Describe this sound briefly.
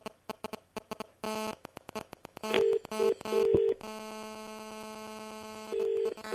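Nokia mobile phone dialling a number: about eleven two-tone keypad beeps.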